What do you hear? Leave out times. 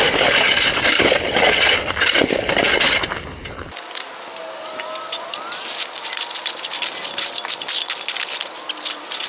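Ice on a driveway being chipped and pried up with a roofing shovel.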